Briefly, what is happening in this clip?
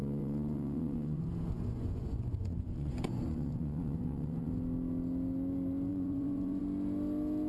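A 2011 Volkswagen Golf VI R's turbocharged 2.0-litre four-cylinder engine pulling hard, heard inside the cabin over road noise.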